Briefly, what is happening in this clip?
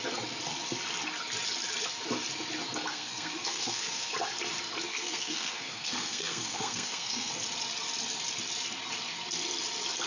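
Cold water running steadily from a bathroom sink tap, with irregular splashing as the face is rinsed after a shave.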